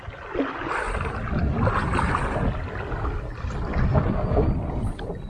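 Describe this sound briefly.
Stream water rushing and splashing over rocks at a rapids, with wind buffeting the microphone in an uneven low rumble.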